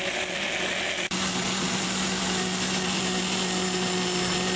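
Arno electric blender's motor running at full speed with a steady hum, puréeing chopped green banana with water into a smooth paste; it switches off abruptly near the end.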